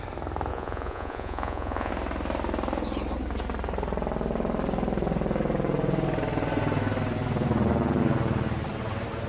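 An aircraft passing overhead: a steady low engine drone that swells in the middle and then eases off.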